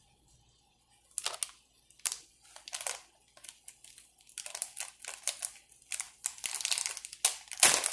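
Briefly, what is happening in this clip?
Plastic food bag crinkling and crackling as it is handled and shaken over a plate, coming on and off in spells.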